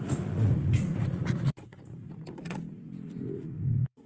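Metal guitar-bridge press being handled on a workbench: a loud metallic clank at the start, then clattering and scraping for about a second and a half. After that, only faint scattered ticks and clicks.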